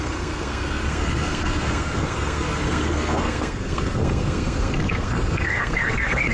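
A motor vehicle's engine running steadily with road and wind noise as it drives along. About four and a half seconds in, high warbling chirps join it.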